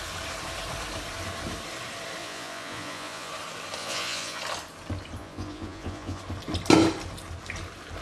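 Red-wine marinade sizzling in a hot enamelled cast-iron pot of seared boar meat while a wooden spoon scrapes and stirs the bottom to deglaze it. The sizzle dies down a little past halfway, and a single sharp knock comes near the end.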